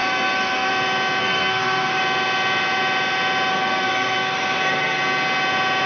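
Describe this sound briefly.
Diesel-electric locomotive's air horn sounding one long, very intense blast of several notes at once.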